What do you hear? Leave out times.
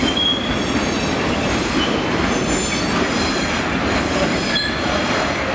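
Freight train of covered wagons rolling past, wheels clicking steadily over rail joints, with several brief high flange squeals.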